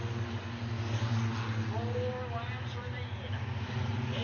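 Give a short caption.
A pack of Six Shooters-class short-track stock cars racing around the oval, engines running hard together, with cars passing by again and again. A loudspeaker voice carries indistinctly over the engines.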